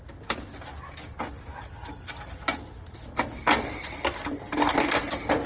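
Scattered clicks, taps and scrapes of gloved hands working low-voltage thermostat wires free inside an air-conditioner condenser's electrical compartment. They come thicker in the second half, with one sharp click about five seconds in.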